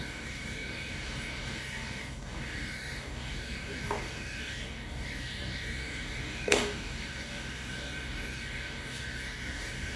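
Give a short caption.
Cordless electric hair clipper buzzing steadily as it cuts a fade on the back of the neck and around the ear.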